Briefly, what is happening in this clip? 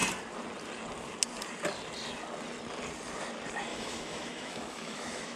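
Bicycle ride on a trail: steady wind and tyre noise on the microphone.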